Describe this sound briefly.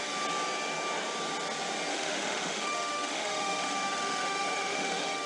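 Handheld hair dryer running steadily, blowing air across wet acrylic paint on a canvas: an even rush of air with a steady motor whine.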